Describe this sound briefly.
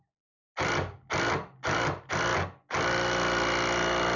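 Cordless impact driver with a socket bit, turning a bolt to set a rivet nut (rivnut) in a steel plate. It gives five short trigger bursts.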